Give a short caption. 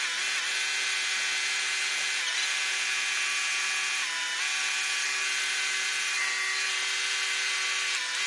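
Electric pressure washer running with a steady motor whine.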